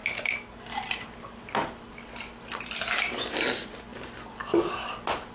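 Drinking glasses and cups clicking and knocking as they are handled and set down, several sharp knocks a second or so apart. Between them comes noisy breathing through an open mouth, from the burn of super-hot peppers.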